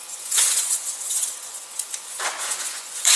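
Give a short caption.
Soft rustling and shuffling on stage.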